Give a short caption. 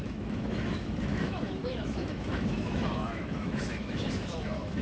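Older MBTA Red Line subway car running, heard from inside the car: a loud, steady low rumble of wheels and motors.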